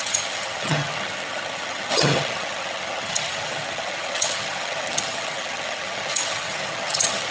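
Computer mouse clicking: about eight or nine short single clicks at uneven intervals, one of them a quick double, over faint room hiss.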